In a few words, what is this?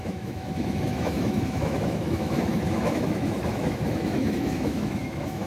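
train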